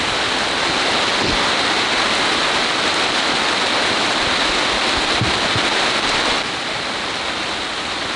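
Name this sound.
rain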